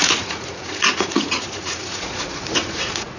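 Plastic cling wrap crinkling and crackling in irregular bursts as it is handled and wrapped around a ball of dough, stopping abruptly near the end.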